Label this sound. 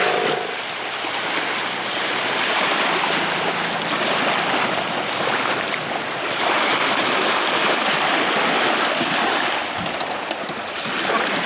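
outboard motor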